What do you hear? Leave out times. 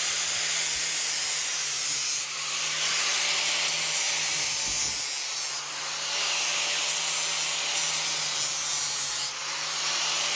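Angle grinder with a 60-grit flap disc grinding the steel of a double-bit axe head.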